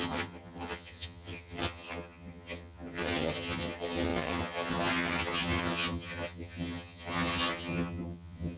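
Heavy plastic sack of cold lay macadam crinkling and rustling as hands grip and shift it, with the loose tarmac chippings inside crunching. It comes in irregular bursts and is loudest in the middle.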